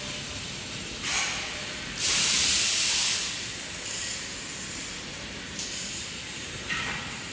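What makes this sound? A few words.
workshop ambience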